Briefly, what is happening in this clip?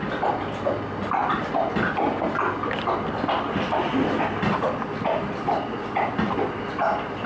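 Large dog lapping water from a tall bowl.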